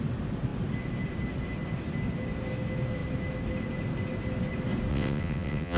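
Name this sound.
metro train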